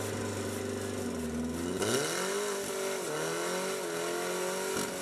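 Portable fire pump engine running steadily, then revved up hard about two seconds in, its pitch climbing sharply and then wavering as it drives water out into the attack hoses.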